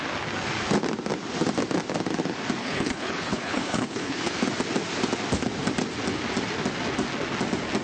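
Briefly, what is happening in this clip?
Large fireworks display: aerial shells bursting in rapid, overlapping bangs and crackles with no let-up.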